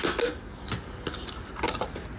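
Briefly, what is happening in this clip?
Clear plastic dome lids pressed and snapped onto filled plastic cups: a series of sharp, irregular plastic clicks and crackles.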